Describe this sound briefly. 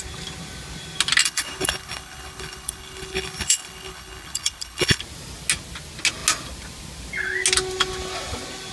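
Adjustable torque wrench tightening cylinder-head bolts to 70 Nm.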